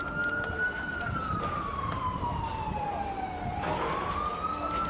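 A siren wailing in a slow up-and-down cycle. It holds high, falls slowly over about three seconds, then climbs again about four seconds in, with a few sharp clicks over it.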